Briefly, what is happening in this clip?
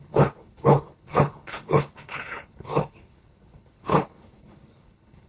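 Dressmaking scissors snipping through lace fabric.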